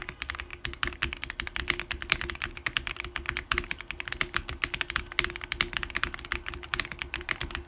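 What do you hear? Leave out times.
Fast, continuous typing on a QK65 mechanical keyboard fitted with Akko POM Brown tactile switches on a POM plate: a dense run of keystroke clacks.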